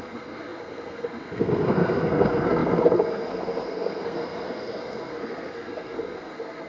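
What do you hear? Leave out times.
Muffled underwater sound heard from a diver's camera.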